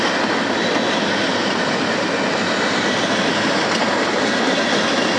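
Freight train tank cars rolling past close by: a steady, even noise of steel wheels running on the rails.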